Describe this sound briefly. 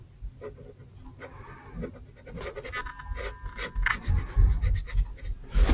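Marker scribbling on paper in rapid short back-and-forth strokes as an area is coloured in.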